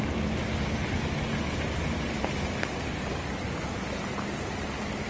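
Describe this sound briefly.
Steady rushing and splashing of a shallow mountain stream.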